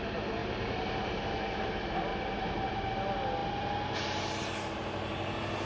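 Diesel engine of a Tatra 813 8x8 trial truck running loudly under load as it crawls across a steep slope, its pitch slowly rising.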